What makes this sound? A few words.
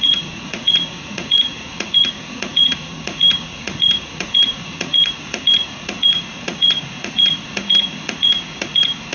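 transmitter beep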